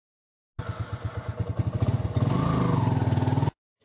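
Small scooter engine riding along, starting abruptly about half a second in with a rapid low putter, then getting louder and rising in pitch as it accelerates, before cutting off suddenly just before the end.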